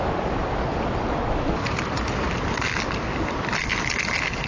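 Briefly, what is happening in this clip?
Clicks and rattles from a clear plastic tackle box and its lures being handled.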